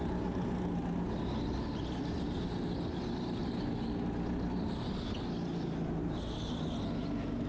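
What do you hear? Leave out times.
Rental go-kart's small engine running hard, heard from on board the kart. Its note rises and falls over and over as it accelerates and lifts through the corners.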